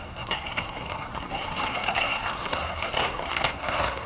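Child's bicycle with training wheels rolling over gritty, salted pavement, rattling and clicking irregularly and getting a little louder as it comes closer.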